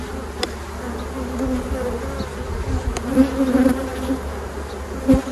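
Honey bees roaring in an open hive box: a steady hum with a slightly wavering pitch, broken by a few faint clicks. It is a queenless roar, which the beekeeper takes as a sign that the queen is not in this box.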